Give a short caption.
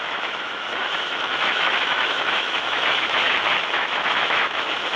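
Road and traffic noise from a car driving through a road tunnel.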